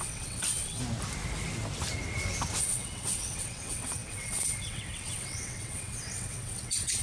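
Outdoor ambience: scattered short, high bird chirps over a steady background hiss, with a quick run of four or so sharp chirps or clicks near the end, the loudest sound.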